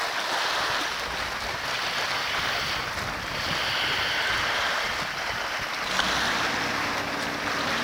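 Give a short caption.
Wind on the microphone and choppy water washing over a rocky shore, steady throughout.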